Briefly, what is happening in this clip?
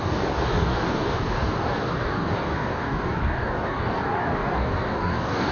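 Steady wash of ocean surf, with wind rumbling on the microphone.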